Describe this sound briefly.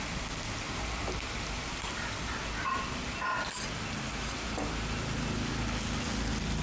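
Onions sizzling in hot oil in a kadai as ginger-garlic paste is added.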